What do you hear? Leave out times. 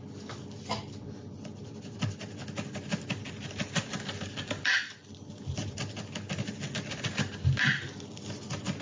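Chef's knife cutting the rind off a whole pineapple on a wooden cutting board.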